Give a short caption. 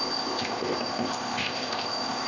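Vacuum cleaner running steadily with a high whine, its crevice tool on the hose sucking confetti off a shag carpet. Now and then a sharp click as a piece is pulled into the nozzle.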